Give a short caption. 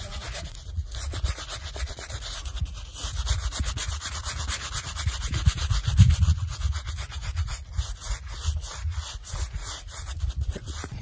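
Shaving brush scrubbing lather into a stubbly beard: a continuous scratchy brushing made of rapid strokes, with frequent dull bumps.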